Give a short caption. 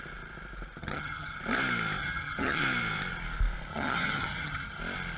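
Dirt bike engine idling, with quick throttle blips that send the revs up and let them fall back to idle.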